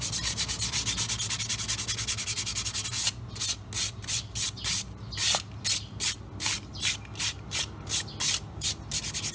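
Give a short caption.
Sandpaper rubbed by hand over the lining of a motorcycle drum brake shoe mounted on the brake panel.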